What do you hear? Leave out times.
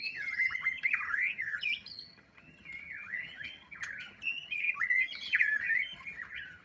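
White-rumped shama (murai batu) singing loudly: phrase after phrase of rich whistles, rapid warbles and sliding notes.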